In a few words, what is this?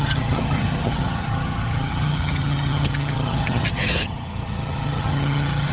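motor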